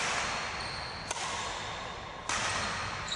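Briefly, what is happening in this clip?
A badminton rally in singles play.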